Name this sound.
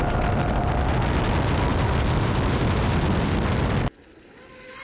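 RC boat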